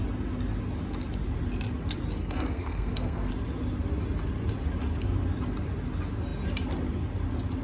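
Metal scissors snipping at thin plastic propeller blades, a scattered series of short sharp cuts and clicks, over a steady low hum.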